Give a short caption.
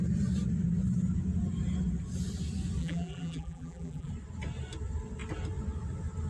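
Car running along a road, heard from inside the cabin: a steady low engine hum under rushing road and wind noise.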